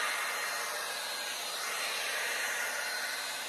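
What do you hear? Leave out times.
Handheld hair dryer running steadily, blowing wet fluid acrylic paint across a canvas in a Dutch pour.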